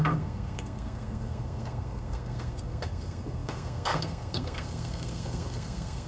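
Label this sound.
sizzling meat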